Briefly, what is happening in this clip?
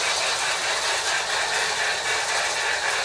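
Marx tinplate toy train running on three-rail track: the Marx 333 steam locomotive's Sound O Power tender gives a steady hissing chuff over the fast rattle of the wheels and cars on the rails.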